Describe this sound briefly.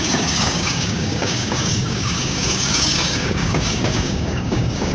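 Container freight train wagons rolling past, a steady rumble with the wheels clacking irregularly over the rail joints.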